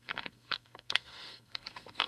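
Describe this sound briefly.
Clear plastic bag crinkling and rustling in the hands in irregular bursts with short pauses, as it is handled and opened.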